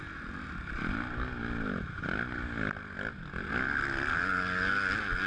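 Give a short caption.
Motocross bike engine revving hard and easing off over and over as the bike is ridden round a dirt track.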